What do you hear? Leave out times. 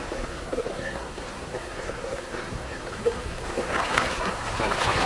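Steady sound of running water, like a stream.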